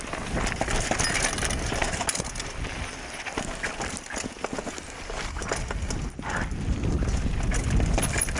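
Mountain bike rolling down a dirt singletrack: tyres on the dirt and the bike rattling and clicking over bumps, with one sharp knock about two-thirds of the way through. Wind rumbles on the phone's microphone near the end.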